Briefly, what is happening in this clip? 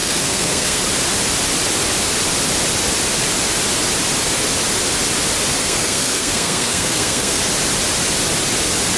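A.D. Baker steam traction engine venting steam.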